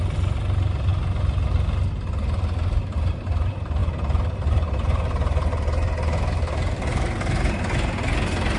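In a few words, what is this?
diesel engine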